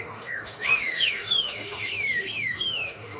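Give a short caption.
Caged green-winged saltators (trinca-ferro) singing and chirping, many quick sweeping notes overlapping without a break, over a faint steady low hum.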